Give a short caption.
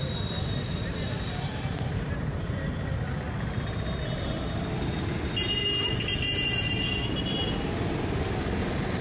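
Steady low rumble of outdoor traffic, with short high-pitched tones now and then and indistinct voices in the background.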